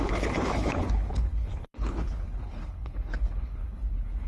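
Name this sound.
leaves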